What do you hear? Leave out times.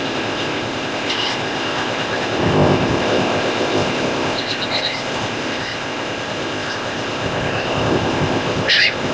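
Steady rush of sea waves against a rocky shore, with short bird calls over it.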